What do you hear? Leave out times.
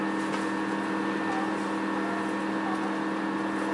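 JR E233 series electric train standing at the platform with its doors open, heard inside the car: a steady electrical hum of several constant tones from its onboard equipment, with no traction motor sound yet and a few faint clicks.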